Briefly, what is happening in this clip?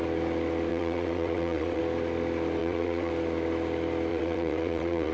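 Aluminum fishing boat's motor running at a steady cruising speed, one even drone that holds its pitch throughout, with rushing wind and water noise over it.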